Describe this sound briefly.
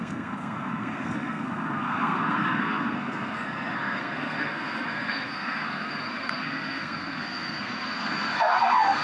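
Transall C-160's two Rolls-Royce Tyne turboprops running on approach and landing.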